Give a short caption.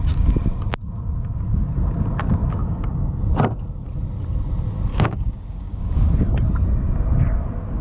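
Pickup plow truck driving, with a steady low engine and road rumble and scattered sharp clicks and knocks.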